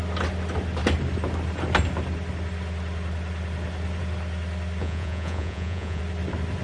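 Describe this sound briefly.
Scattered knocks and clatter.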